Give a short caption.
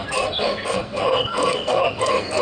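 Stone pestle grinding wet red oxide pigment in a stone mortar: repeated rubbing and scraping strokes as the pigment is worked into oil paint. Birds chirp now and then.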